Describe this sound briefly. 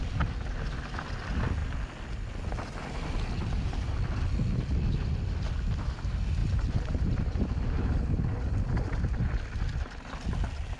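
Wind buffeting the on-bike camera's microphone during a fast mountain-bike descent of a dirt singletrack, under a low rumble of tyres on dirt and a constant fine rattle from the bike over rough ground.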